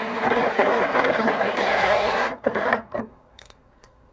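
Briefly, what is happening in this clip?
Power drill spinning a high-speed steel step drill bit as it bores a hole through a dash panel.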